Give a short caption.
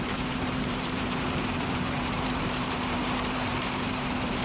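RUBBLE MASTER RM 100GO! mobile impact crusher running under load, crushing asphalt through its screen. It makes a steady machine drone carrying one constant hum, under a dense wash of crushing and screening noise.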